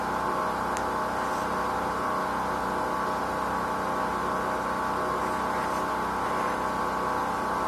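A steady droning hum made of several held tones, with one faint click about half a second in.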